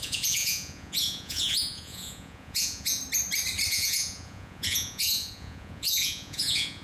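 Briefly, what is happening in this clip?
Peach-faced lovebirds chirping.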